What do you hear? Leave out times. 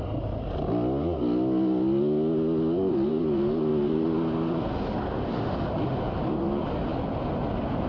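Yamaha YZ450F's single-cylinder four-stroke engine being ridden hard on a motocross track, its revs climbing and dropping repeatedly in two bursts with steadier running in between.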